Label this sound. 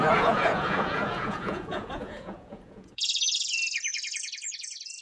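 goat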